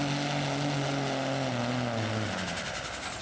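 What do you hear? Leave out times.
Diesel pickup engine.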